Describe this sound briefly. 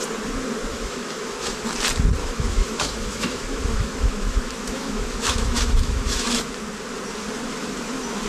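A swarm of bees buzzing steadily at close range, with scattered sharp clicks and knocks.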